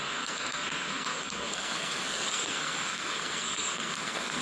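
A metal fork clinking against a glass bowl while beating eggs: five light clicks in the first second and a half, then only a faint steady hiss.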